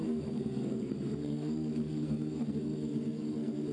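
FPV quadcopter's electric motors and propellers whining at close range as the quad lifts off and climbs, heard from its onboard camera. The pitch holds fairly steady, wavering slightly with throttle.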